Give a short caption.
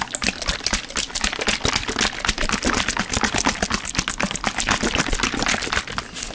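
Close-miked ASMR handling sounds: dense, rapid crackling, rustling and tapping from hands and objects worked right at the microphone.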